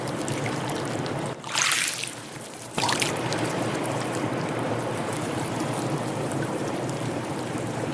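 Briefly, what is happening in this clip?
Soft, steady rush of calm sea water washing and trickling over tide rocks.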